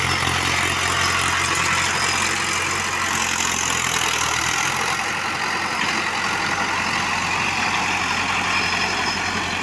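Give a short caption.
Mahindra Arjun Ultra 555 DI tractor's diesel engine running steadily under load while it pulls a rotavator through dry soil.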